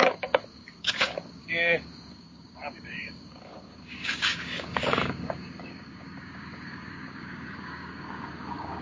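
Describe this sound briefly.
Crickets chirring in a steady high drone.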